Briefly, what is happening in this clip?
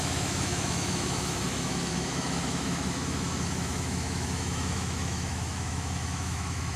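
V6 engine of a custom 1950 Dodge pickup idling steadily just after being started.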